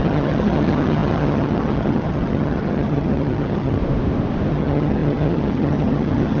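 Ocean surf washing onto the beach, with wind buffeting the microphone: a steady rushing noise with no distinct breaks.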